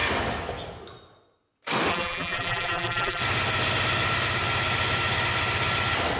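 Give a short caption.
Electric starter cranking a 400cc two-stroke engine with its spark plugs out: a short crank.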